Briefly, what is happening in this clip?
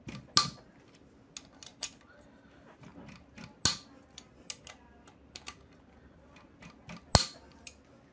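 Metal hand tools clinking against a motorcycle's aluminium cylinder head, with the quick clicking of a ratchet wrench loosening the camshaft holder bolts.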